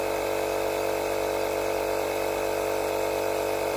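Makita DMP180 18V cordless compressor running steadily under load as it pumps air into a 12-litre ball: an even motor-and-pump hum at a constant pitch.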